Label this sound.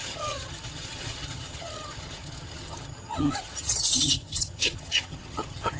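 monkey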